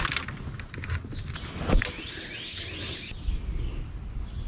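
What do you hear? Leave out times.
Clicks and knocks of fishing rods and tackle being handled on a bass boat's deck.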